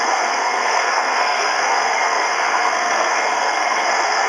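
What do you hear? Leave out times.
Steady, even noise from a doorbell security camera's recording played back through a phone's speaker, with no distinct events.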